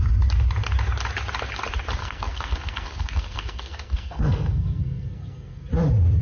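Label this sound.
man's voice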